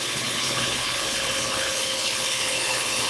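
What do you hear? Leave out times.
Table saw running while a black walnut board is crosscut.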